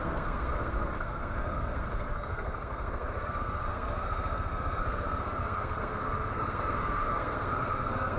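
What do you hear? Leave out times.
Yamaha Lander 250 trail motorcycle's single-cylinder engine running under way at low speed, its note drifting slowly up and down with the throttle, under a steady rumble of wind on the helmet-mounted microphone.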